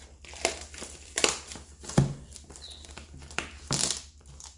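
Plastic shrink wrap on a boxed kit crinkling and tearing as hands pull at it: a run of irregular rustles with a few louder crackles, the sharpest about two seconds in.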